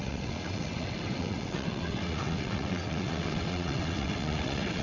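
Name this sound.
freight train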